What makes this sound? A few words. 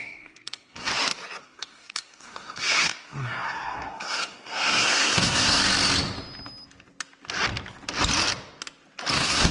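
drill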